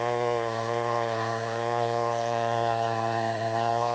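McCulloch 797 chainsaw, a big single-cylinder two-stroke, held at full throttle while its chain cuts through a large log. It makes a loud, steady drone that stays at one pitch throughout.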